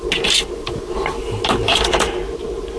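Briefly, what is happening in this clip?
Scattered small clicks and plastic rustles of a charger cable and its plug being handled.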